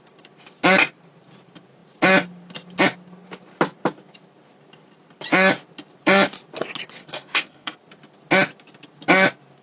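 Hakko FR300 desoldering gun's vacuum pump buzzing in short pulls, about a dozen unevenly spaced quarter-second buzzes, as it sucks molten solder off the pads of a circuit board.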